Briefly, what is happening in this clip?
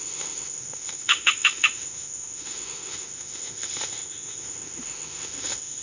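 Insects droning steadily in a high, even tone.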